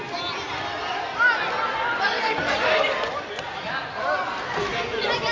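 Chatter of many children's voices overlapping at once in a large gym hall, with no one voice standing out and a brief louder call about a second in.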